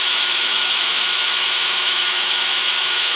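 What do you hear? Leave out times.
Electric drill running steadily with a constant whine, spinning a paint-stirring paddle in a tin of paint.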